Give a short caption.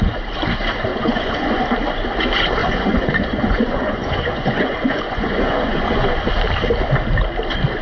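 Pool water heard underwater, churned by finned swimmers: a steady rushing, bubbling noise with a few scattered sharp clicks and knocks.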